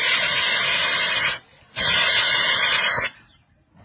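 A loud hiss sounds twice, each lasting over a second, with a short break between.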